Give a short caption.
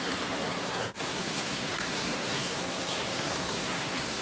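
Steady rain falling on wet concrete and puddles: a continuous hiss scattered with small drop ticks.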